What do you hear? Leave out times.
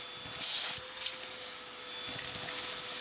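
Vacuum cleaner running steadily with a constant motor whine, its hose and crevice tool sucking up loose grit and chips, which crunch and rattle in irregular bursts.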